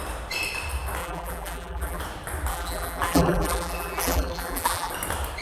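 Plastic table tennis ball striking rackets and the table, a series of sharp, ringing pings about two or three a second.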